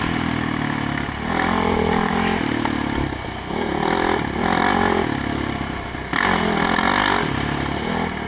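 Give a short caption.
ATV engine revving up and easing off again and again as it rides a rough dirt trail, with repeated bursts of clatter and scraping noise over the top.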